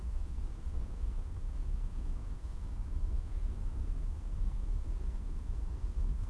2am and the owls are calling again. It seems OK but not perfect.
West Midlands, England, United Kingdom, October 2021